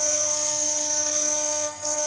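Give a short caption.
CNC router spindle running at 18,000 rpm, milling acrylic with a single-flute solid-carbide upcut spiral bit through soapy-water coolant: a steady high whine over a hiss of cutting.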